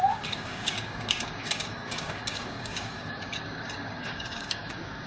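Handheld Y-shaped vegetable peeler scraping the skin off a raw carrot in a run of short, faint, irregular strokes, several a second.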